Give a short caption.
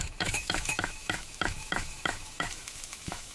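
Meat and pineapple skewers sizzling over glowing wood embers, a steady hiss.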